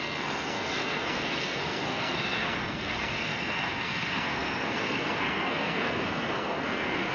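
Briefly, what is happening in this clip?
Jet airliner engines at high power as one aircraft after another takes off or lands: a steady loud roar with a thin high fan whine.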